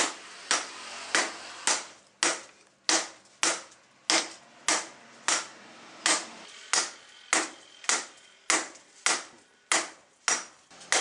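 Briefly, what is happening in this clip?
Hand hammer striking red-hot leaf-spring steel on a round steel post anvil.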